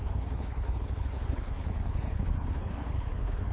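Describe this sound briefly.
Honda Varadero 125's small V-twin engine idling steadily, heard from the rider's seat.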